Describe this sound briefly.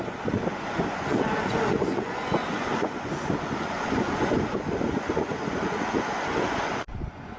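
Road and wind noise of a car driving at speed, heard from inside the cabin, steady throughout.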